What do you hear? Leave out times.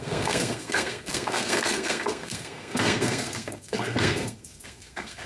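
Kitchen handling noise: rustling and clattering of objects being moved and set down.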